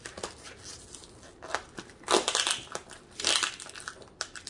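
Hands pulling and pressing at a taped kraft-cardboard parcel. The cardboard and packing tape crinkle and crackle in several short bursts.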